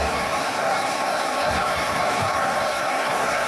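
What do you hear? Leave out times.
Handheld hair dryer running steadily, blowing air over a puppy's coat: a constant rush of air with a faint steady whine.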